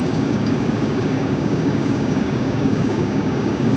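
Steady low rumbling cabin noise of a jet airliner.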